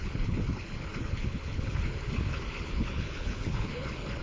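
Ballast hopper wagons rolling slowly with a steady low rumble and gritty rattling as ballast stones pour from their opened hopper doors onto the track.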